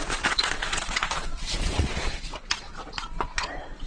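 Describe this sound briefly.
Close-miked chewing of braised pig tongue.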